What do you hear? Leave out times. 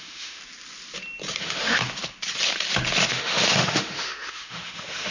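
Bubble wrap and crumpled paper packing rustling and crinkling as hands dig through a plastic barrel to lift out a wine glass.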